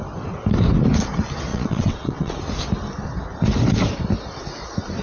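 Irregular thumps, knocks and rustling of gear being handled close to the microphone, with three heavier bursts.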